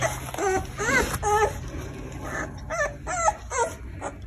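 Young puppies whimpering: a string of about eight short squeaky calls, several rising and falling in pitch.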